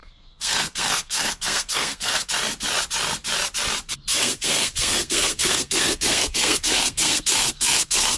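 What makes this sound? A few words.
spray gun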